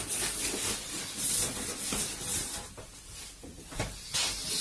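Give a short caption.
Rustling and soft knocks of a fabric tent bag being carried and set down on a bed, with footsteps on the floor.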